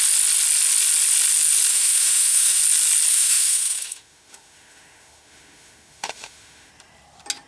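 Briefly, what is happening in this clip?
ACDelco cordless electric ratchet spinning out transmission pan bolts.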